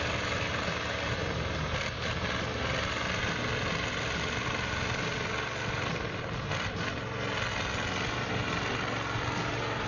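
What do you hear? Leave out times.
Ural 6x6 truck's engine running steadily under load as the truck crawls through a deep pit and climbs out.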